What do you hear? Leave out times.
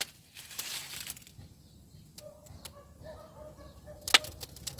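Wood fire burning in a mud-and-straw bread oven, with dense, irregular crackling and sharp pops.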